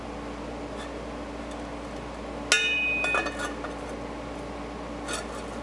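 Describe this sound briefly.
Steel flex plate clinking and scraping against the torque converter as it is turned by hand to line up the bolt holes.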